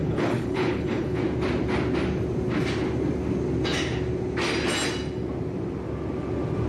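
Machinery running with a steady hum and a held tone, under irregular clicks and clacks, the loudest about three and a half and four and a half seconds in. A second, higher steady tone comes in about five and a half seconds in.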